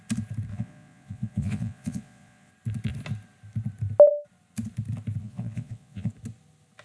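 Typing on a computer keyboard in quick runs of keystrokes with short pauses between them, stopping about six and a half seconds in. Just before the middle, a single short tone sounds, louder than the keystrokes.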